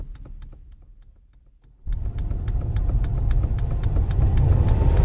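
Rapid, evenly spaced clicks, about five a second, as the Toyota Yaris's climate-control temperature button is held down to step the setting lower. About two seconds in, the air-conditioning blower comes on and speeds up steadily, a rushing sound with a faint whine, as the automatic climate control raises fan speed for the lower set temperature.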